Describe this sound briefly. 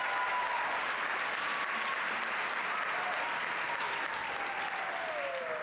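Audience applauding and cheering, with a few long high whoops.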